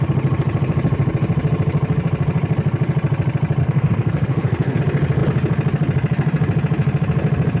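Small engine of a motorized outrigger fishing boat running steadily, with a fast, even chugging pulse.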